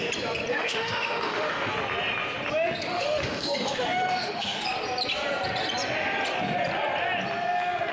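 Basketball game sounds in a large gym: the ball bouncing on the hardwood court and players' shoes on the floor, a run of short sharp knocks, with players and spectators calling out over it.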